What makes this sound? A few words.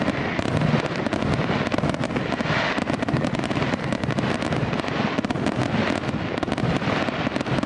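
fireworks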